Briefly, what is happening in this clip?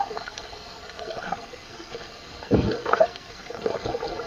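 Sea water heard through a submerged camera: muffled gurgling and bubbling.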